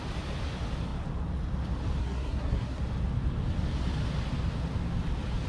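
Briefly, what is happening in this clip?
Wind buffeting a handlebar-mounted GoPro on a road bicycle being ridden along, heard as a steady low rumbling noise.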